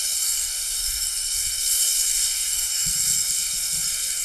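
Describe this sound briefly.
Steady hiss of steam from the small tank locomotive No. 2138 'Swordfish'.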